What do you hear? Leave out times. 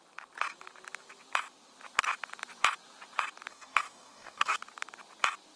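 Embroidery needle and thread drawn through fabric stretched taut in an embroidery hoop.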